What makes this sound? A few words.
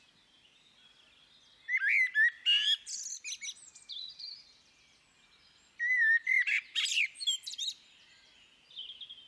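songbird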